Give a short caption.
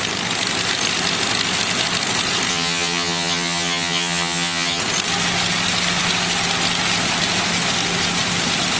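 Engine-driven 1931 Gleaner combine running steadily in the field, its Ford Model A four-cylinder engine driving the threshing machinery.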